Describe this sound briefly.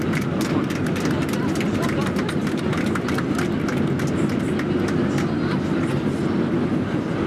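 Boeing 737-800 cabin noise during a gusty landing: a steady, deep rumble of engines and airflow.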